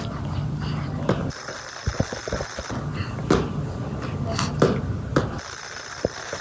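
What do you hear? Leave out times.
Scattered light clicks and knocks over a quiet room background.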